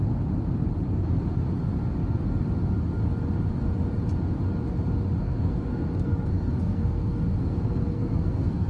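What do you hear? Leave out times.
Cabin noise inside an Airbus A321-231 during landing: a steady deep rumble of the IAE V2500 engines and airflow, with a faint steady whine.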